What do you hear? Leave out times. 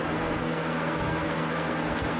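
Steady mechanical hum with a low drone and hiss, like a running fan or similar appliance.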